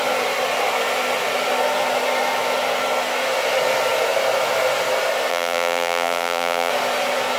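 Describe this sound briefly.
Handheld hair dryer running steadily while drying hair: a constant rush of blown air with a steady motor hum underneath.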